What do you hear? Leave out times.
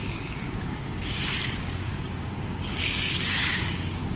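Steady low drone of an inland tanker barge's diesel engine.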